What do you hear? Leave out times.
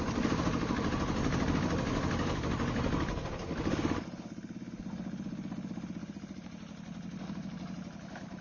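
Royal Enfield 500cc single-cylinder motorcycle engine running under way on a rough dirt track.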